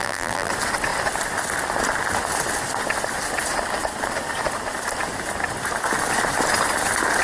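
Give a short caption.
Mountain bike tyres rolling over a dirt trail strewn with dry leaves: a steady crackling rush dotted with many small clicks and rattles.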